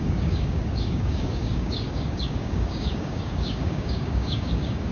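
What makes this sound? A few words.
bird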